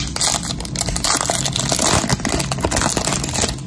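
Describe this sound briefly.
Wrapper of a 2018 Panini Classics football card pack crinkling and tearing as it is ripped open and the cards slid out.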